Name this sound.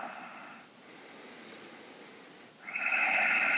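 breathing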